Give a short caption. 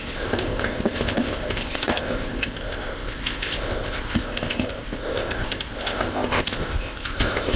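Mountain bike rolling along a dirt trail: irregular clicking and rattling from the bike, with a steady low rumble of wind on the microphone.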